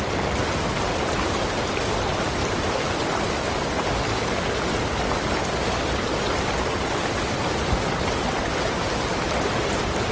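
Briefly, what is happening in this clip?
Steady, even rushing noise like running water, unbroken throughout.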